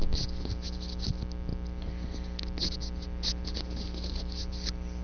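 Steady electrical hum, with scattered light clicks and rustles of handling.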